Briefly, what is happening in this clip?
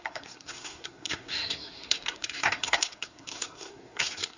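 Lee Load-Master progressive reloading press being cycled by hand. Repeated metallic clanks and clicks come from the ram stroke and the shellplate indexing.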